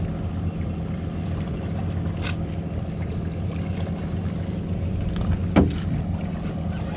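Boat engine idling with a steady low hum, and a single short knock near the end.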